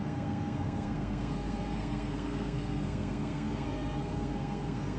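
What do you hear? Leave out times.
ASV RT-40 compact track loader's diesel engine running steadily under load as the bucket digs and lifts dirt and sod, heard from inside the operator's cab.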